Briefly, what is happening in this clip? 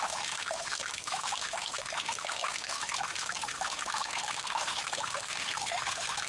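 Small fountain jets from a ring of copper tubing falling and splashing into a shallow basin of water. The splashing slowly weakens as the jets sink to a low dribble.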